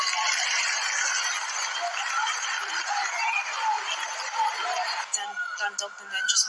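Players shouting and calling out on the pitch during a goalmouth scramble, a dense, loud mix of voices in an empty stadium that cuts off about five seconds in.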